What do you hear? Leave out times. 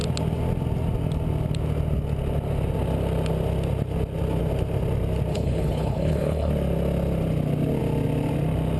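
Dirt bike engine running as it is ridden along a trail, heard from on the bike.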